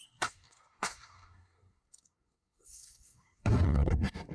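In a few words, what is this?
firecrackers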